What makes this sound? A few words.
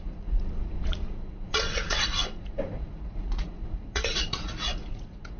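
spoon and pan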